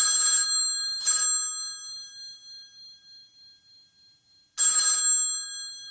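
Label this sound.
telephone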